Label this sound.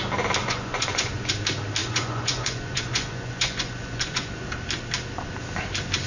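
computer keyboard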